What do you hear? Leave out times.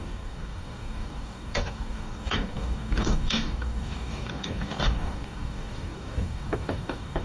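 RV refrigerator doors being shut and opened: a few sharp knocks and clicks as the fridge door closes and latches.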